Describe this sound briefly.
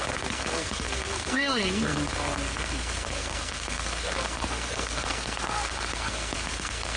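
Steady rain falling on a paved path and on an open umbrella held overhead, a dense patter of drops.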